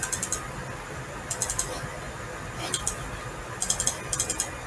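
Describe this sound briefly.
Computer keyboard keys clicking faintly in several short bursts of a few quick keystrokes each.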